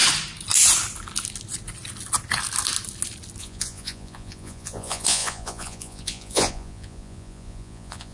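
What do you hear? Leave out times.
Slime being peeled off a crinkly clear plastic piping bag.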